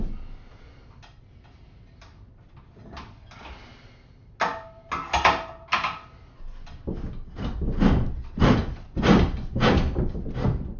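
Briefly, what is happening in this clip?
Irregular knocks, bumps and thuds as a wooden clamp rack is handled and fitted up against the ceiling.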